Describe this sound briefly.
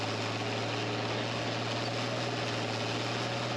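Crawler bulldozer's diesel engine running steadily under load as the blade pushes clay soil.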